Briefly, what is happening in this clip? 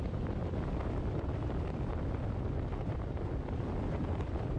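Steady rumble of a vehicle on the move: deep road and engine drone with wind buffeting the microphone, unchanging throughout.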